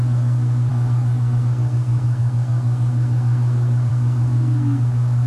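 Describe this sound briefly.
A steady low hum with a faint, regular pulsing just above it, holding at one level throughout.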